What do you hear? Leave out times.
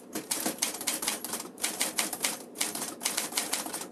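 1956 Smith-Corona Silent Super manual typewriter being typed on: rapid runs of key and typebar strikes, broken by a few short pauses.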